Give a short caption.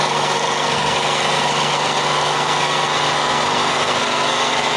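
Electric-motor-driven triplex plunger pump running steadily under pressure on a test bed, a constant mechanical whir with a hum of several steady tones.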